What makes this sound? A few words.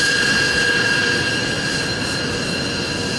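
jet engine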